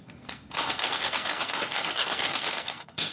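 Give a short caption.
Two-piece stainless-steel cocktail shaker: a clack as the tins are pressed together.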